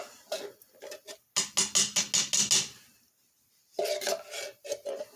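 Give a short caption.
Wooden spoon scraping and knocking inside a tin can, scooping out thick blueberry pie filling in a series of short strokes.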